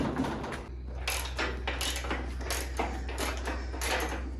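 Hand ratchet wrench clicking in a run of short strokes, about three a second, over a steady low hum.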